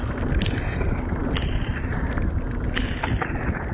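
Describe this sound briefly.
Mountain bike descending a rough gravel and dirt trail, heard from a rider-mounted action camera. Wind rushes over the microphone, the tyres run on loose stones, and frequent sharp knocks and rattles come from the bike hitting rocks and roots.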